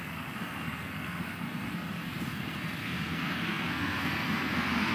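Engines of a high-wing military transport plane droning steadily as it moves along the airstrip toward the listener, growing slowly louder.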